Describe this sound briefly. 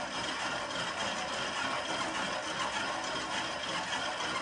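Spinning bike's flywheel and drivetrain whirring steadily under hard pedalling through a work interval.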